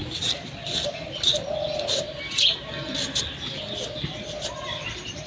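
A dove cooing over and over in short, evenly spaced coos. Over it come quick, light scraping clicks from a knife paring the skin off a raw potato.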